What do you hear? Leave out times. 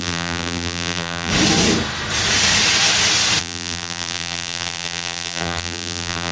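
Carpet cleaning extraction machine running steadily, a constant vacuum hiss.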